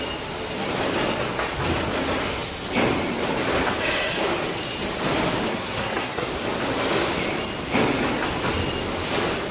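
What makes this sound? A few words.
factory machinery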